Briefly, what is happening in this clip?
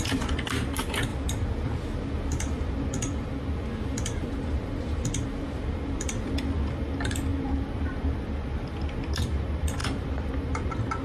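Scattered clicks from a computer keyboard and mouse.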